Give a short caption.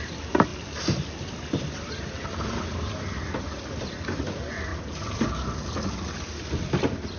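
Wet handling of a large fish on a chopping block, with a few sharp knocks and slaps as the knife and carcass meet the block, over a steady low background hum.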